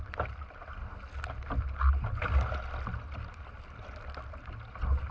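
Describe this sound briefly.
Water rushing and splashing along the hull of a racing kayak as it is paddled at race pace, with uneven low rumbling surges.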